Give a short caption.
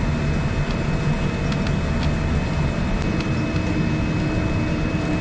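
Steady cabin noise inside a Boeing 787-9 airliner taxiing.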